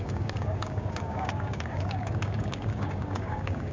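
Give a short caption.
Roadside crowd.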